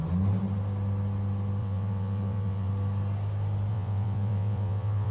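A mobile crane's engine fades in and runs, rising briefly in pitch at first, then settling into a steady deep hum.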